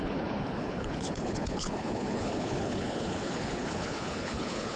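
Ocean surf washing against a rocky shore, a steady rush of noise, with a few short sharp clicks between one and two seconds in.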